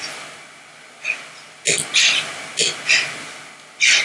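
A computer mouse clicking: three sharp clicks, one right at the start and two more about 1.5 and 2.5 seconds in. Short hissy puffs of noise fall between and after the clicks.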